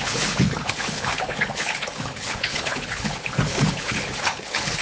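A litter of 34-day-old Doberman puppies feeding together from a steel bowl: irregular quick smacking, snuffling and small grunts, with shredded newspaper rustling under their paws.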